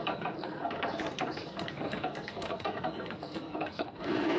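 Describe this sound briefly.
A string of light clicks and knocks.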